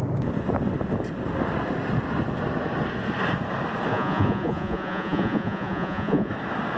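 Jet roar of F/A-18 Super Hornets flying low in formation, a loud, steady rumble mixed with wind buffeting on the microphone.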